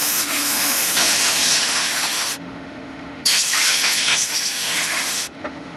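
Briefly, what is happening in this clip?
Abrasive blasting gun in a blast cabinet, a loud steady hiss of air and grit stripping the old paint off small sewing machine parts.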